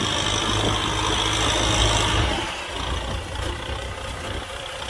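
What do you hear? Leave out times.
Kubota M6040 tractor's four-cylinder diesel engine running while working a plow.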